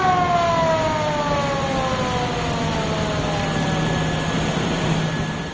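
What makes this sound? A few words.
siren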